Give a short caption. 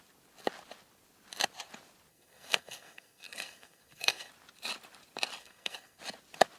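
Knife chopping fresh green herbs on a wooden board: irregular crisp cuts through the leaves.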